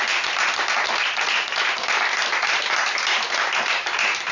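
Audience applauding, many hands clapping at a steady level that eases slightly near the end.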